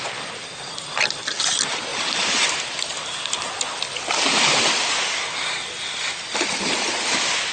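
Small sea waves washing in on the shore, the wash swelling up twice in the second half. A few sharp clicks and knocks come about one to one and a half seconds in.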